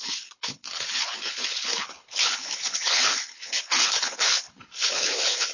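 Pink 260 latex modelling balloon rubbing and creaking against itself and the hands as it is twisted into a loop, in irregular scratchy strokes.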